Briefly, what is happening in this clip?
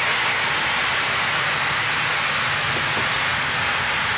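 Throw-overboard inflatable liferaft inflating from its compressed-gas cylinder: a loud, steady rushing hiss of gas filling the buoyancy tubes.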